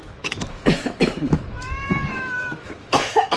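A cat meows once, a single drawn-out call about a second long, about halfway through. Short sharp knocks and noise bursts come before and after it.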